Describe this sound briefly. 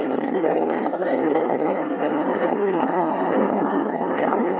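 Loud jet noise from a Belgian Air Force F-16's single engine as it flies a display.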